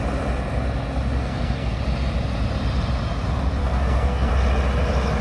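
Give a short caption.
John Deere 318G skid steer's diesel engine running steadily as the machine drives and turns.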